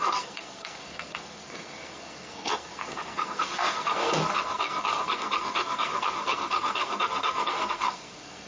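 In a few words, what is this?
dog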